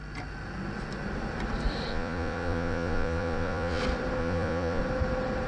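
Olivetti NetStrada 3200 server powering on: its cooling fans spin up over the first couple of seconds and settle into a steady whir with a thin whine that rises slightly, then holds.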